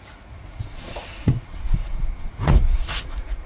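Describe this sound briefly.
Typing on the HUAWEI Ultrathin Keyboard, a low-profile scissor-switch (pantograph) keyboard: quick runs of soft, mild keystrokes with a few louder single key strikes.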